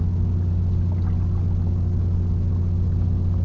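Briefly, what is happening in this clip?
A steady low mechanical hum at one constant pitch, unchanging throughout.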